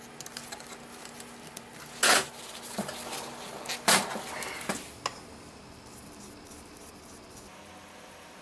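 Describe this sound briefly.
Scattered clicks and knocks of metal parts being handled on a workbench.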